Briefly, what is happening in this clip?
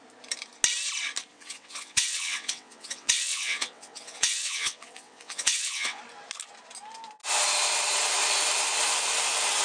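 Miter saw chopping a wooden dowel into short pegs.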